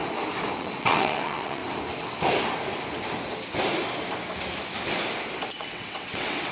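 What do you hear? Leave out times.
Floor deck roll forming machine running, with steel sheet passing through its forming rollers.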